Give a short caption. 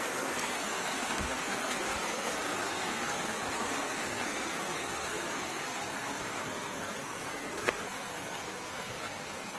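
Shallow rocky stream rushing over stones: a steady water noise.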